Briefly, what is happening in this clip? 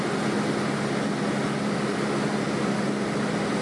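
Cessna 172SP's four-cylinder Lycoming engine and propeller droning steadily in flight, heard inside the cabin.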